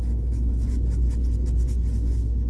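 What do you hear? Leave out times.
Paintbrush scrubbing acrylic paint around a paper-plate palette.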